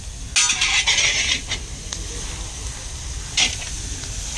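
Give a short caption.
Seeds sizzling with a steady hiss in hot oil in a large iron kadhai.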